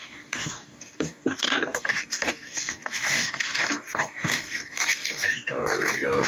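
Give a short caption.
A cardboard box and its plastic packaging being opened by hand.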